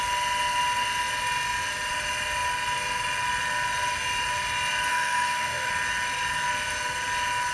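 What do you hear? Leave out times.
Open-cover 10 MB hard drive from an IBM XT 5160, its spindle motor keeping the platters spinning with a steady whine. The bearings make a rough sound that the owner says does not sound happy.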